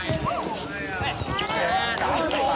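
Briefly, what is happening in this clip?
Several voices of players calling out and chattering at once, some of them high shouts, with a few short knocks among them.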